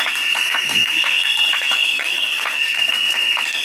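Crowd of striking rail workers applauding, with dense, irregular clapping, while long, shrill whistle blasts sound over it, overlapping and restarting.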